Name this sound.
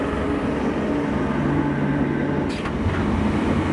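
train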